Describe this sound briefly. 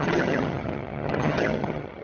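Fireworks going off in a dense, continuous barrage.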